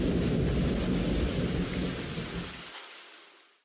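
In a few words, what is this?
thunderstorm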